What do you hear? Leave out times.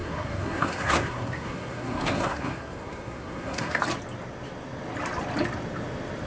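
Electrolux Direct Drive LTM16 top-load washer agitating a full tub of rinse water on its delicate program.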